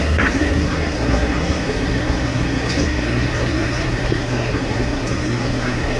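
Steady bubbling and trickling of aquarium water over a low, constant hum from the tank equipment, with a single short click about half a second in.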